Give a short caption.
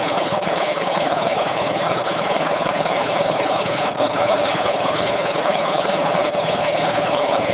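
Sears Craftsman 12-gallon air compressor running steadily, its electric motor driving the finned piston pump.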